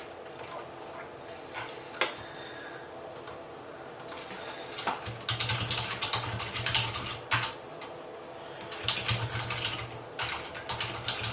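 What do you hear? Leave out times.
Typing on a computer keyboard, in several quick spells of key clicks with pauses between, while entering entries into an online randomizer.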